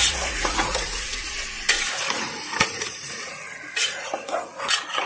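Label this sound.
frying food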